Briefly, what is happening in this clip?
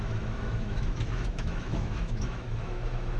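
An old John Deere loader tractor's diesel engine running steadily under way, heard from inside its cab.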